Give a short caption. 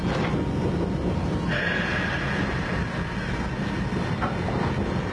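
Knox & Kane steam locomotive #58 running, heard from inside its cab as a steady heavy rumble and rattle.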